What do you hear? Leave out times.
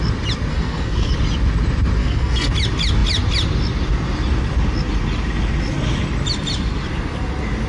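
Birds chirping in quick runs of short, high notes.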